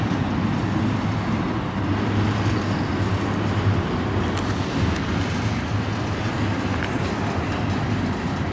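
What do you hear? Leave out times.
Double-stack intermodal freight cars rolling past at close range: a steady rumble of steel wheels on rail, with a few sharp clanks from the cars.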